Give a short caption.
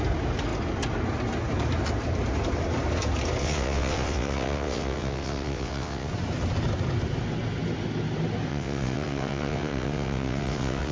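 Soft-cloth tunnel car wash heard from inside the car: cloth wash strips scrub over the body and water sprays on it, under a steady low rumble.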